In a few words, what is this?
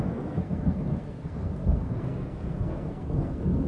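thunderstorm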